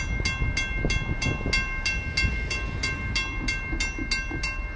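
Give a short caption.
WCH first-generation mechanical railroad crossing bell ringing in rapid, even strokes while the crossing signals are active.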